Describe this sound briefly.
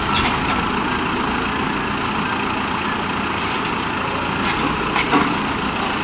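Diesel engine of a CAT backhoe loader running steadily while its bucket digs, with sharp knocks and scrapes of the bucket on asphalt and debris.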